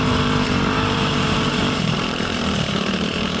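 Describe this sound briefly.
Off-road dirt bike engine running close to the microphone, its revs rising and falling over and over as the throttle opens and closes.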